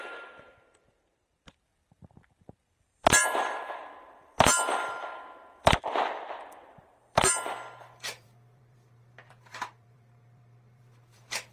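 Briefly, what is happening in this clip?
Five shots from a Glock 19 9mm pistol, each answered by the ringing clang of a struck steel target.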